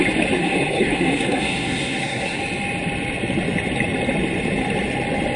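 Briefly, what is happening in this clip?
Scuba breathing through a regulator, heard underwater through a camera housing.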